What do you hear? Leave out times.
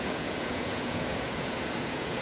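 Steady rush of a tall jungle waterfall and the rocky mountain stream below it: an even, unbroken wash of water noise.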